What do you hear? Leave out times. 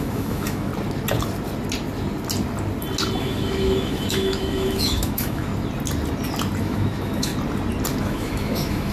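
Rice and mutton curry being mixed by hand on a steel plate: soft squishing of the food with scattered light clicks of fingers against the metal plate.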